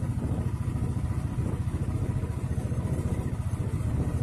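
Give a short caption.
Vehicle engine and tyre rumble while driving on a rough dirt road.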